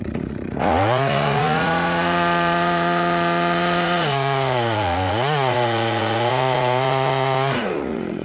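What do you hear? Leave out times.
Chainsaw sawing into a standing tree to make the undercut.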